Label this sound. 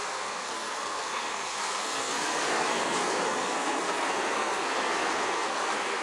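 waves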